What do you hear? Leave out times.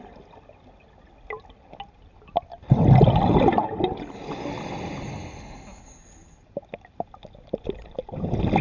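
A scuba diver breathing through a regulator underwater.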